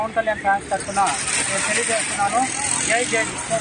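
Speech on a busy street, with steady traffic noise behind it.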